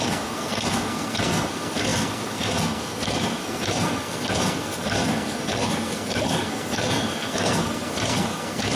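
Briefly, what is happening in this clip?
Mineral jigging machine running.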